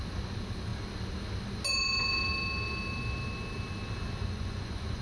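A single bell-like chime in the cab of an SGM Sprinter train strikes about two seconds in and rings away over a couple of seconds, over the train's steady low running rumble.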